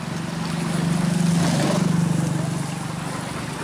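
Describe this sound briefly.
A small engine passing.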